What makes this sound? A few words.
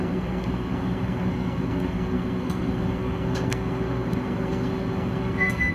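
microwave oven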